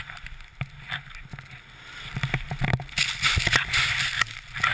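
Wind rushing over a helmet camera's microphone and skis hissing through deep powder on a fast descent, with irregular low knocks and thumps. The rush swells loudest from about three seconds in to near the end.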